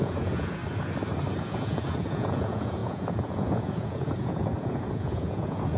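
Wind buffeting the microphone: a rough, steady low rumble with constant small gusts.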